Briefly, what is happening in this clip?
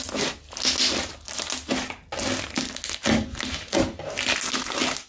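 Crunchy slime full of small beads being squeezed and kneaded by hand: irregular bursts of crackling and crunching squishes.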